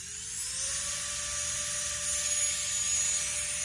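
High-speed rotary carving handpiece with a taper burr fitted, switched on and spinning up with a rising whine that levels off about a second in, then running free at a steady high pitch.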